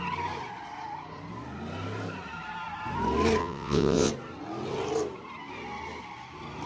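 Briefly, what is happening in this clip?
A car engine revving up and down again and again, with tyres squealing and skidding on the pavement during drifting or donuts.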